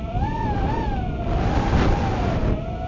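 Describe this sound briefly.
Racing quadcopter's four Racerstar BR2306S 2700KV brushless motors with three-blade props whining, heard through the onboard camera. The pitch wavers up and down with the throttle. Heavy wind rush on the microphone runs underneath.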